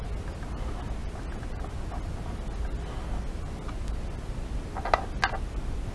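Small clicks of plastic and metal parts as a 1:18 diecast model's wheel and its small tool are handled, with two sharper clicks about half a second apart near the end. A steady low hum runs underneath.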